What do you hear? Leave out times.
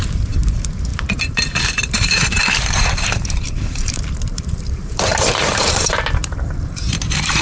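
A long metal tool scraping and clinking against burning embers and the mud hearth as live coals are raked out of a wood fire, in irregular bursts of sharp clinks and scrapes.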